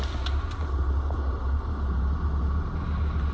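2016 Honda Civic LX's 2.0-litre four-cylinder engine idling in park, a steady low hum heard from inside the cabin.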